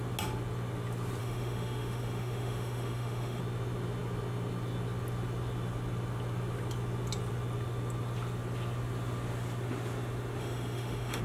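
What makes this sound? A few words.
spoon and glass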